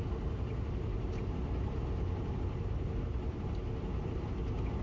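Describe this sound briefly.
Steady engine and road rumble inside a truck cab cruising at highway speed, about 70 mph.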